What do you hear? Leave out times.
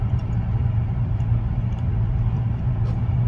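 Steady low background hum. Over it come a few light clicks and ticks of tying thread and tools being handled while half hitches are thrown behind a fly's cone head.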